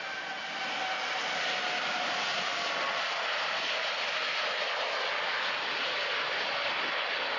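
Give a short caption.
Boeing 787 Dreamliner's twin jet engines at takeoff thrust during the takeoff roll and lift-off.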